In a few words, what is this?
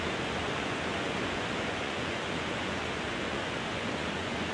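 wind in trees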